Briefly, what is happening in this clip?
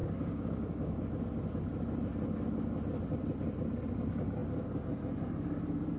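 LG front-load washing machine running with a loud, steady mechanical drone, a constant low hum that holds its pitch.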